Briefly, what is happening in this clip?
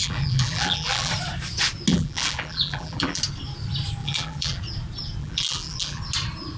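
Sharp metallic clicks and scrapes of pliers gripping and working a stiff old valve seal off a valve stem among the valve springs of a Toyota 5K cylinder head.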